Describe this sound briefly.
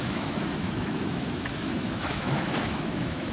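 Steady low rush of river water pouring through the open gates of a flood-control spillway, with wind buffeting the microphone now and then.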